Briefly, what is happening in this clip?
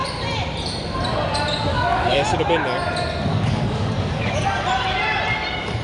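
Basketball game in a gym: a basketball bouncing on the hardwood floor amid voices of players and spectators, echoing in the large hall.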